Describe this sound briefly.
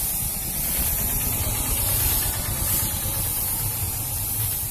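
Gravity-feed paint spray gun hissing as it sprays paint onto a car panel: a steady hiss that swells and eases a little, with a low rumble underneath.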